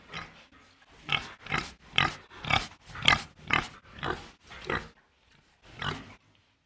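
Pig grunting: a rapid string of short grunts, about two a second, loudest in the middle and thinning out toward the end.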